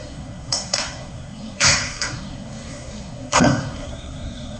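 A few sharp clicks as the power is switched on, the loudspeaker giving only a click because the bridged TDA7293 amplifier does not start. About four seconds in, a steady high-pitched tone from one of the bench power supplies begins and holds.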